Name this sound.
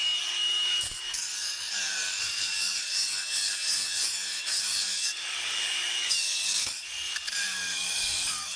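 angle grinder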